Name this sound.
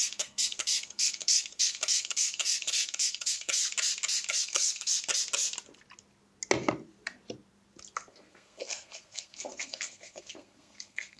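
squeeze bottle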